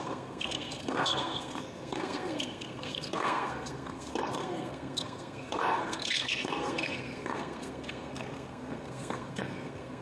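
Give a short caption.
Tennis rally on a hard court.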